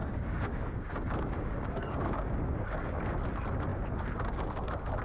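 Wind buffeting the camera microphone: a loud, continuous low rumble with a constant crackle.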